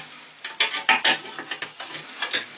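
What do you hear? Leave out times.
Hand-tool assembly noise: irregular clicks, clinks and scraping of tools and screws against the plastic recoil starter and blower housing of a Briggs & Stratton Quantum engine, with a few brief pauses.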